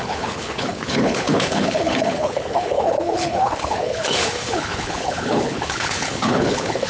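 Wire mesh rustling and scraping as it is spread over bricks on concrete, with a few sharp knocks as a brick is set down on it. Birds coo in the background.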